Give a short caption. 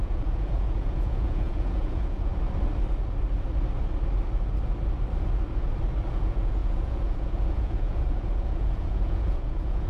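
Car driving at highway speed, heard from inside the cabin: a steady low rumble of engine and tyres on asphalt.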